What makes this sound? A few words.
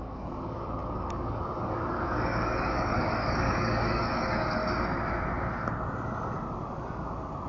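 construction equipment engine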